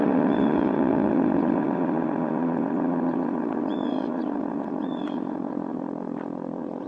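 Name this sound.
tornado siren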